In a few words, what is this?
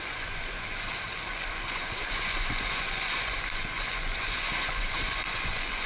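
river water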